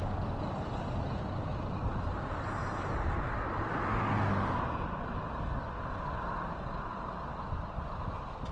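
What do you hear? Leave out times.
Heavy vehicles passing by: a continuous rumble that swells and fades several times.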